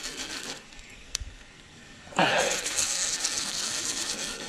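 Baitcasting reel being cranked fast: a rapid whirring buzz of its gears while a hooked fish is reeled in. It comes in two spells, stopping just under a second in and starting again about two and a half seconds in with a short falling sound, then running until near the end.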